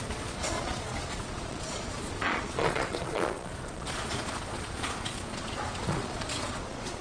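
Sliced canned ham (luncheon meat) frying on a stainless-steel flat griddle, a steady sizzle. Several sharp clacks come about two and a half to three and a half seconds in.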